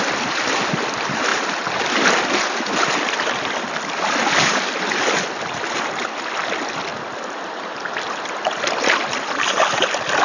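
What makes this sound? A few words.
river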